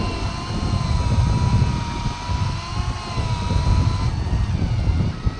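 Piscifun Kraken electric deep-drop reel's motor whining steadily as it winds in line with a fish on, its pitch shifting about four and a half seconds in. A low rumble of wind on the microphone runs underneath.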